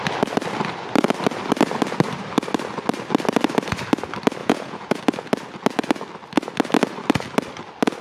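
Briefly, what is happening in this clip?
Fireworks display.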